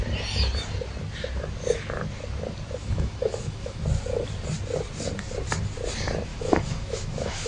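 Domestic cat purring close to the microphone: a steady low rumble with a soft pulse about three times a second, and a few faint clicks.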